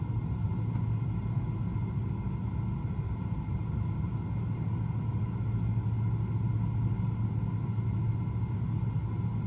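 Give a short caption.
Boeing 777-300ER cabin noise while taxiing, its GE90-115B engines at idle: a steady low rumble with a thin steady whine on top.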